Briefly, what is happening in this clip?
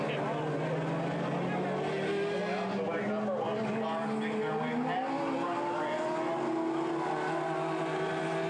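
Modlite dirt-track race cars running on the oval.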